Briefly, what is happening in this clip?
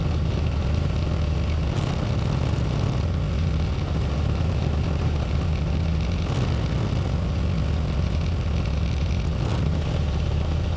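Tractor engine running steadily, heard close up from a camera mounted on the tractor as it plows snow, with a few faint ticks late on.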